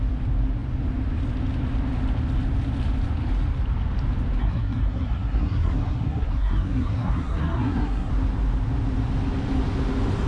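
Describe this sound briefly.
Continuous wind rumble on the microphone and road noise while riding a bicycle, with a steady low hum underneath.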